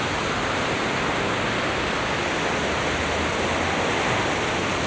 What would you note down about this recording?
Binaural field recording part of a set which seeks to revel seasonal morphology of multiple locations within Scarborough.